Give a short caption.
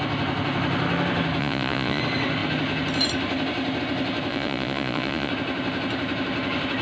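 A motor running steadily with an even hum, its pitch holding level throughout, with voices talking underneath.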